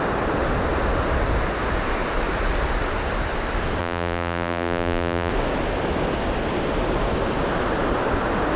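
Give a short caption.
Ocean surf breaking on the beach: a steady rushing of waves.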